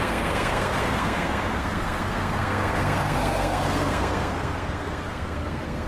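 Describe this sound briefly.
Road traffic: cars passing one after another, each a rise and fall of tyre and engine noise over a low rumble, about four passes.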